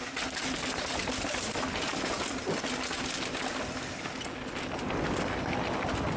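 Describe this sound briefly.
Mountain bike rolling fast down a rocky dirt trail: steady tyre noise on dirt, with rapid clattering and rattling of the bike over rocks and roots throughout.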